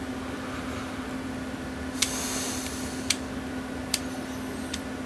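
Steady electrical hum from a CB amplifier test bench with its amplifier and power supply switched on. A few faint ticks come about halfway through, with a brief soft hiss under the first of them.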